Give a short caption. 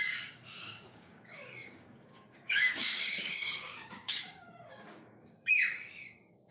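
Nesting female parakeet squawking harshly in several separate bursts as the nest box is opened and a hand reaches in toward her chicks.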